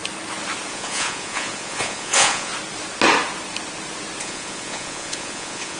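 Two sharp knocks about a second apart, with a few faint ticks around them: a metal spoon and a plastic tub of cornmeal bait dough being handled while mixing.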